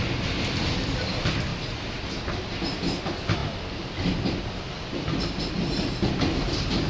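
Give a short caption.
An R160 New York subway car running along the track, heard from inside the car: a steady rumble with scattered clicks from the wheels on the rails.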